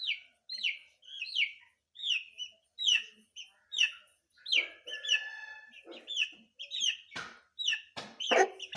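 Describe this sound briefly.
Parrot-beak Aseel chicks peeping.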